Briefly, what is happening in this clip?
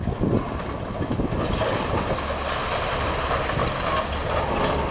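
High-reach demolition excavator running steadily while its hydraulic crusher jaws chew through a concrete building frame.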